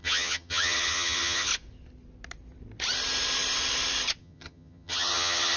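Dagmara 800 Nm brushless cordless impact wrench run with no load, the anvil spinning free without hammering. A quick blip of the trigger is followed by three runs of about a second or more each, each spinning up quickly to a steady high motor whine.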